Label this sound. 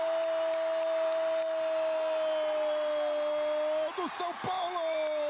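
commentator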